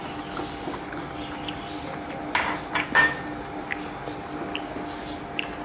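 Fingers mixing rice and kochur lotir pathuri on a ceramic plate: soft squishes and small clicks, loudest in a short cluster about two and a half seconds in, over a faint steady hum.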